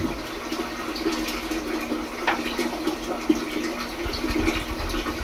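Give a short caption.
Steady trickling and bubbling of water in a turtle aquarium, with many small crackles over a constant low hum.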